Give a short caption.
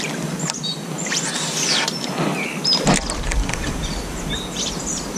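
Small birds chirping and singing over a steady outdoor hiss.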